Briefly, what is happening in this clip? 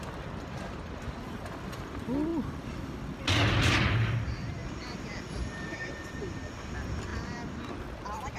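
Steady outdoor city street noise.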